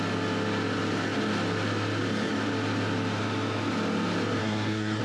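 Motorboat engine running steadily under way: a constant low drone with a steady hiss over it.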